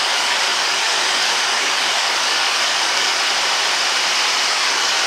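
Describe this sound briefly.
Steady rush of airflow noise on a Boeing 737-800 flight deck during descent, an even hiss that holds level throughout.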